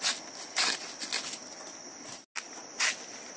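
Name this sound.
leaf litter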